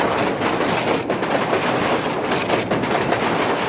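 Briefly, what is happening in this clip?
Subway train running through a blizzard with its current collectors arcing on the snow- and ice-covered third rail.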